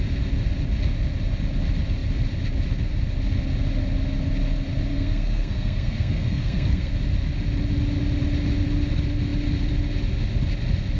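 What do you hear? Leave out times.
Steady travel noise on a moving action camera: heavy wind rumble with a hiss above it, and a humming vehicle tone that comes and goes and drifts slightly in pitch.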